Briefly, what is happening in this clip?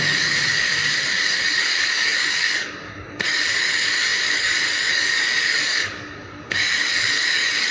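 Battery-pack laser welding machine at work, a loud steady hiss with a high whistle.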